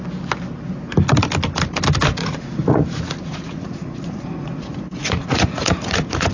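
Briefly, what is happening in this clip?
A deck of oracle cards being shuffled and handled, a rapid patter of card clicks and flicks in three spells.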